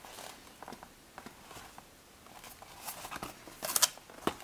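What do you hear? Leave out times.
Cardboard retail box holding a fabric tablet sleeve being handled and turned over in the hands: scattered rustles, scrapes and light knocks.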